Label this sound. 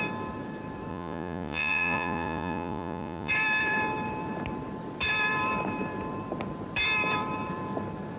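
church bell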